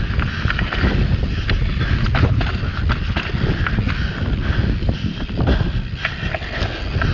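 Mountain bike descending a dirt singletrack at speed: wind buffeting the microphone with a steady low rumble, tyres running over dirt and stones, and the bike rattling in many short, sharp clicks.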